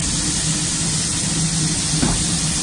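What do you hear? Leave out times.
Steam locomotive on the move, heard from on board: a steady hiss and rumble with a held low hum, and a faint click or two.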